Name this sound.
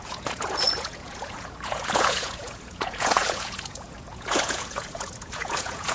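lapping water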